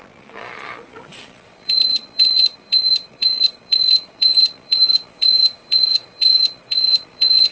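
Canberra ADM-300 survey meter beeping its audible rate signal: short high-pitched beeps, evenly about twice a second, starting about one and a half seconds in, while it reads about one milliroentgen per hour of gamma from a radium-painted compass. Faint handling noise comes before the beeps.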